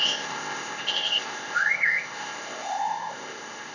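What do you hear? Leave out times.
Pied butcherbird singing: a string of clear, fluting whistled notes and short rising glides, over a steady hiss of light rain.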